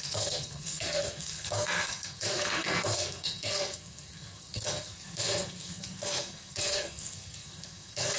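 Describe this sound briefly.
Cashew nuts sizzling as they fry in ghee in a wok.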